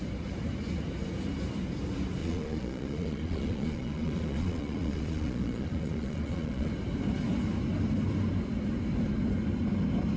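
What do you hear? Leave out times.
Container flat wagons of a long freight train rolling past steadily: a continuous rumble of steel wheels on rail.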